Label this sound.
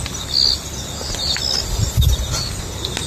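crickets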